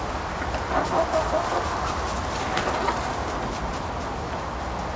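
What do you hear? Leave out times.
Buff Orpington hens clucking in several runs of quick, short clucks.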